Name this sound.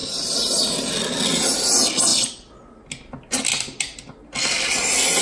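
scraping tool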